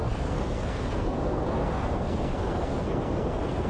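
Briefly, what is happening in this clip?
Steady wind buffeting the microphone over water rushing and splashing past a Windsurfer LT board sailing at speed in a gusty breeze.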